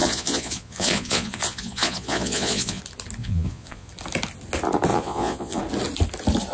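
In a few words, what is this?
plastic wrap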